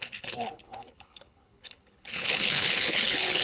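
Die-cast toy engine rolling down a plastic spiral track: a dense continuous clatter starts suddenly a little over halfway in. Before it come a few light clicks.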